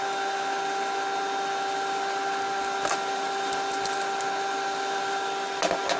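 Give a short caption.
Metal clicks and clanks of hand tools working a bearing puller and locking pliers on a planer's cutter drum shaft.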